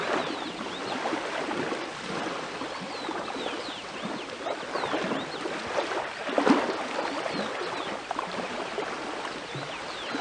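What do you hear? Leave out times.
Hands squelching and squeezing wet flour-and-water dough while mixing it in a pot: an irregular run of soft, wet squishes.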